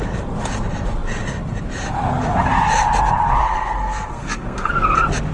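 Chevrolet Cruze diesel's tyres squealing as the car is driven hard through a corner, with the engine running underneath, heard from inside the cabin. A long squeal starts about two seconds in, followed by a couple of shorter squeals.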